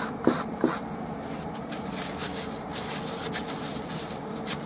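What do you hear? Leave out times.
Large flat brush working oil paint on a small canvas, faint scratchy strokes over a steady low room hum, with light knocks.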